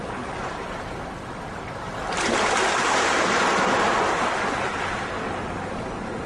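A rushing, hissing noise with no pitch to it, like breaking surf. It surges suddenly about two and a half seconds in, then slowly dies away.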